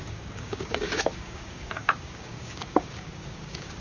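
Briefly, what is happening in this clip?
Crinkling and rustling of a large leaf, with a few light clicks, as stick-skewered grilled fish are laid on it, over a low steady hum.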